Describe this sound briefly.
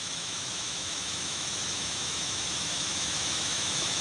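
Steady rushing of the Shiraito Falls waterfall, a wide curtain of falling water, slowly growing louder.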